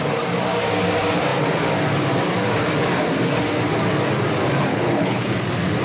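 A pack of dirt-track sport modified race cars racing past at speed, many engines running loud together without a break.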